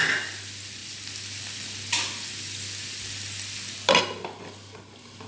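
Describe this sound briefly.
Cabbage sizzling in a hot frying pan.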